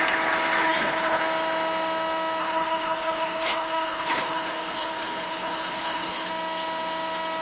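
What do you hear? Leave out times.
Hegenscheid 105 underfloor wheelset lathe turning a railway wheel: the tool cuts the tread over a steady multi-tone machine whine.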